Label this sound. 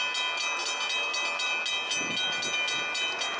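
crossing bell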